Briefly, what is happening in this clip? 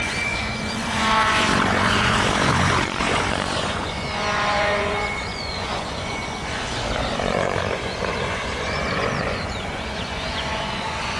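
Compass Chronos 700 electric RC helicopter flying 3D aerobatics at a low 1400 rpm headspeed: rotor blades rushing, with a whine that sweeps up and down in pitch and loudness as the model moves and changes attitude.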